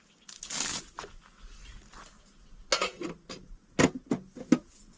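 A short rustle about half a second in, then a quick run of sharp knocks and clicks near the middle and end.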